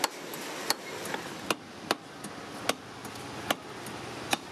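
Small nails being hammered into rubber tyre with the bent end of a metal rod: sharp knocks at an uneven pace of about one to two a second, around nine strikes in all.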